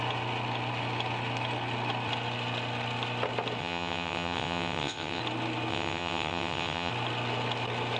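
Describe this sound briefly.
Metal lathe running with a steady motor hum while a piece of quarter-inch soft steel bolt is machined in its chuck.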